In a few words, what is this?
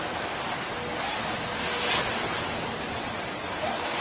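waves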